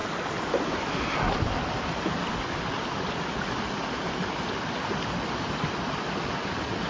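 Steady rushing of a mountain stream, water spilling over a low weir into a pool.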